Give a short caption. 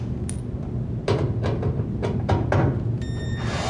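Cordless drill driver backing out two small screws from a dryer's front panel plate.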